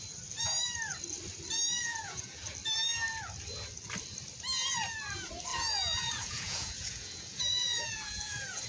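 Kitten meowing repeatedly, short high calls about once a second, each falling in pitch.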